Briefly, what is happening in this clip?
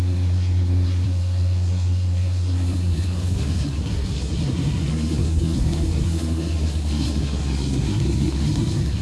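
Challenger armoured repair and recovery vehicle's CV12 V12 diesel engine running with a steady low drone during winching.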